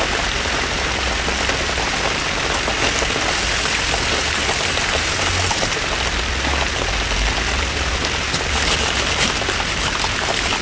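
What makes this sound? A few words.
rain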